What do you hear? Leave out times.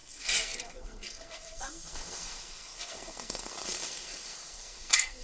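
Metal fire rake scraping and clinking over glowing embers and ash on the floor of a clay bread oven, in irregular strokes. Coals are dragged about, with sharp clinks among softer scrapes.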